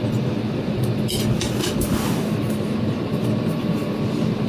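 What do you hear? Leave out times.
Table knife and fork cutting food on a ceramic plate: faint scraping, with a few sharp clinks of metal on the plate.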